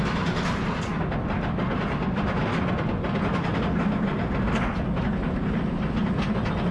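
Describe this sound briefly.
Kumba, a Bolliger & Mabillard steel roller coaster, heard from its back row as the train rolls out of the station and climbs the chain lift hill: a steady mechanical rattle with many sharp clicks.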